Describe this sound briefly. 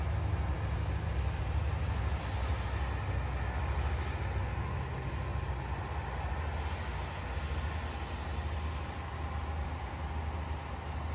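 Alicante tram running along the line.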